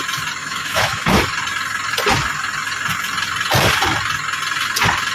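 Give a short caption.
Oil palm fruit bunches being speared with a metal-tipped pole and heaved into a lorry's wooden cargo bed: about a dozen irregular thuds and knocks.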